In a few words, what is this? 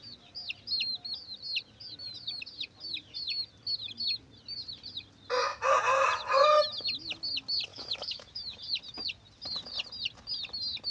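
chicks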